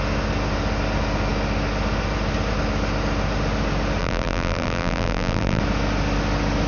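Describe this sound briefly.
Engine of a stationary crane truck running steadily with an even hum.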